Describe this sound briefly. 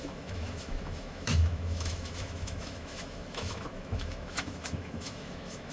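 Trading cards being handled with gloved hands: faint sliding and rustling of cards and clear plastic card sleeves.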